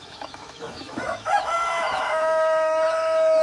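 A rooster crows once, a loud, long held call that starts about one and a half seconds in and breaks off suddenly about two seconds later. Chicks cheep faintly before and under it.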